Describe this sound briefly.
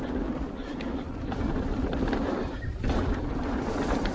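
Mountain bike rolling fast down a dirt trail: a steady rush of knobby tyres on dirt and passing air, with frequent small clicks and rattles from the bike over bumps.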